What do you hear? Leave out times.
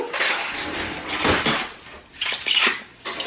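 Dishes and cutlery clattering: utensils clinking and knocking against bowls and containers.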